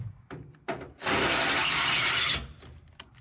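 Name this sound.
cordless drill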